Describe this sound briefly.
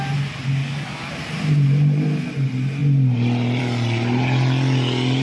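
Heavy truck engines running and revving as trucks wade through floodwater, with the rush of water over them.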